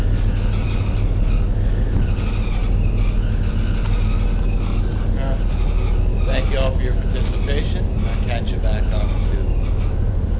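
Loud, steady low drone of a dredge's deck machinery running, with a few short knocks and faint voices about six and a half to eight and a half seconds in.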